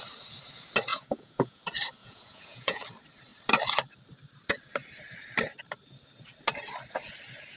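Steel spatula scraping and clinking against a large metal wok (kadai) as it stirs and tosses shredded cabbage and onion. The clinks come irregularly, about two a second, over a faint steady sizzle.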